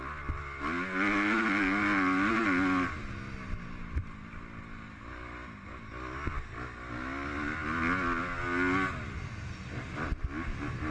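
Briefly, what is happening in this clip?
Motocross dirt bike engine being ridden hard around a dirt track, revving up and down repeatedly as the rider accelerates out of turns and backs off into them.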